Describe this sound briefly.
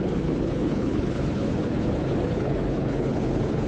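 A go-kart's engine running under the driver, its pitch rising and falling again and again as the kart speeds up down the straights and slows for the corners.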